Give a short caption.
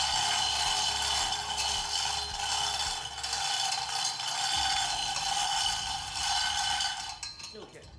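Loud steady roar of an air-blown furnace with a steady hum in it, and metallic clinking from a hanging chain.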